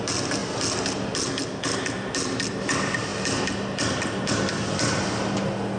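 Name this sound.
hammer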